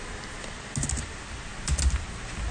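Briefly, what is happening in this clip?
Computer keyboard being typed on, in a few scattered short runs of key clicks with pauses between them.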